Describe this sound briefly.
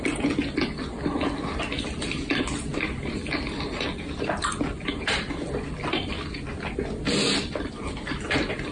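A person chewing a bite of pizza with the mouth closed: faint, scattered mouth clicks and squishes.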